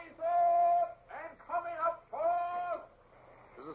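A man's voice calling out long, drawn-out hails in four or five held phrases: a shipboard lookout hailing the deck on sighting another ship.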